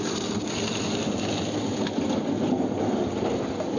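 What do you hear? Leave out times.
Coconut dehusking machine, driven by a 3 HP electric motor, running and tearing the fibrous husks off coconuts. A steady motor hum runs under dense tearing and crushing noise with scattered sharp cracks.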